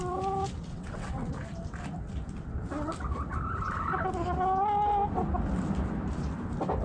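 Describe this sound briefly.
Chickens clucking.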